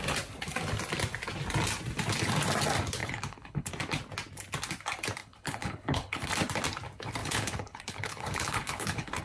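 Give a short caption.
A large plastic zip-lock freezer bag being handled and packed with food.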